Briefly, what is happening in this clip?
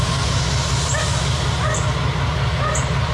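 Diesel-electric locomotives running with a steady low rumble as one engine moves slowly up to the others.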